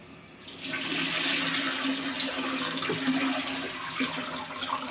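A thin batter of buttermilk, gram flour and water is poured through a steel sieve into a large aluminium pot, making a steady rushing, splashing stream that starts about a second in.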